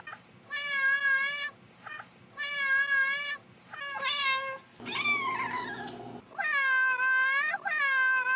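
Domestic cats meowing over and over in a run of about six drawn-out meows, each about a second long. In the middle comes a rougher call that falls in pitch, and the last two meows are the loudest.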